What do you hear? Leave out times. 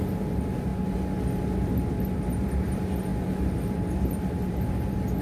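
Steady drone of a car cruising on a highway, heard from inside the cabin: tyre and road noise with a low engine hum.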